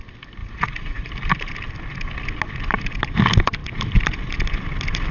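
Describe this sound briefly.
Mountain bike riding over a rocky gravel trail: tyres crunching on gravel with wind on the GoPro's microphone, and sharp knocks and rattles as the bike hits rocks.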